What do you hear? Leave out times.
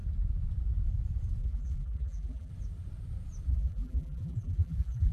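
Wind rumbling on the microphone.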